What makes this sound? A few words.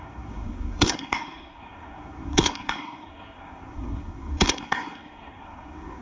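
rifle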